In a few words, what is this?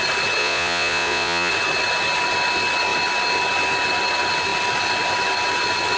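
metal lathe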